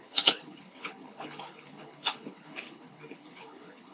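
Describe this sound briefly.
Close-miked mouth sounds of eating stewed pork ribs.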